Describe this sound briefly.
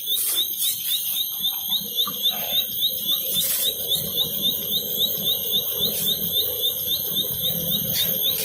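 An animal's rapid, high-pitched pulsing call, repeating steadily.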